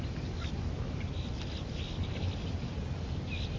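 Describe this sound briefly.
A hooked largemouth bass thrashing and splashing at the water's surface beside a small fishing boat.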